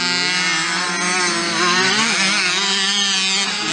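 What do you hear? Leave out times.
65cc two-stroke mini motocross bikes revving hard, engine pitch climbing and dropping again and again with throttle and gear changes.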